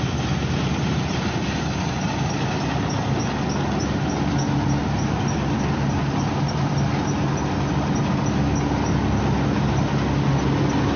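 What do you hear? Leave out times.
Massey Ferguson MF 186 combine harvester running at work, cutting and threshing wheat: a loud, steady drone of engine and threshing gear.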